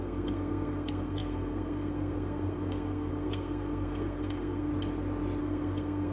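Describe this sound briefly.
A kitchen appliance's steady hum, with a few held tones, as a pot of broth simmers on the stove.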